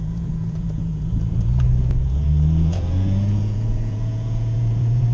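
Lexus IS300's 2JZ straight-six engine heard from inside the cabin while driving: the revs rise, drop at an upshift about two and a half seconds in, then climb slowly again in the next gear.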